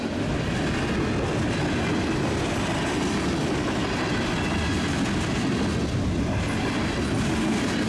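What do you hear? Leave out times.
Freight cars (covered hoppers, tank cars and boxcars) rolling past at speed: a steady rumble and clickety-clack of steel wheels over the rails.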